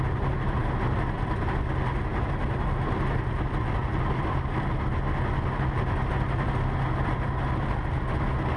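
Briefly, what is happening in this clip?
Single-engine light aircraft's engine and propeller running steadily at low taxi power, heard from inside the cockpit.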